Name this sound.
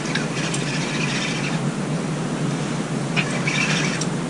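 fishing reel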